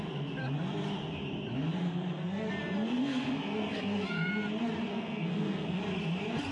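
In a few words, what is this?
car engine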